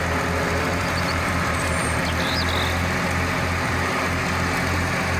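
Heavy diesel truck engine running hard, a loud low drone that pulses unevenly, as an aerial lift truck stuck deep in mud strains to pull free.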